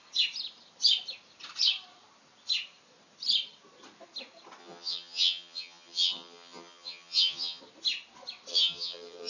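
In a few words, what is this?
bird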